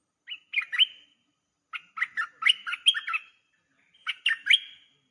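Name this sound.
bulbul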